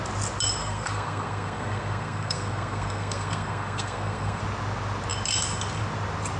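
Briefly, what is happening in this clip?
Chopsticks clinking against ceramic bowls and a plate while noodles are eaten: a scattering of sharp, short clinks over a steady low hum.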